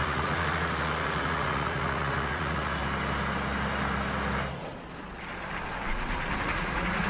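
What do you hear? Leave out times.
Heavy Volvo tractor unit's diesel engine working under load as it hauls a large motor yacht on a low-loader trailer, its pitch rising and falling with the revs, under a steady rushing noise.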